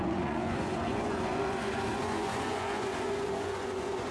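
Dirt-track racing trucks' engines running hard around the oval, a loud steady engine drone with a slight waver in pitch.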